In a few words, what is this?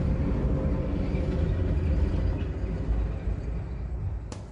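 rumble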